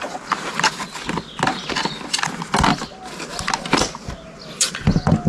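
Scattered light clicks and knocks from a ham radio, its coiled hand-mic cable and its radio pouch being handled, irregular, with a quick cluster of knocks near the end.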